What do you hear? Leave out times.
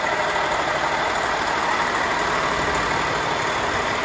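Volvo FH 500 tractor unit's 13-litre six-cylinder Euro 6 diesel engine idling steadily.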